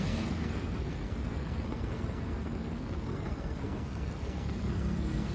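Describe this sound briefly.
Heavy rain falling steadily on a wet paved lane.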